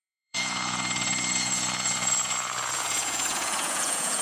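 Mil Mi-8 military helicopter flying low overhead, its rotor and twin turboshaft engines running steadily with a high turbine whine. The sound cuts in abruptly about half a second in.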